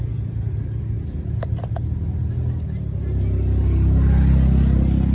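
Low rumble of a motor vehicle running, swelling to its loudest about four seconds in and easing off near the end, as of a vehicle passing. Three faint clicks come close together about two seconds in.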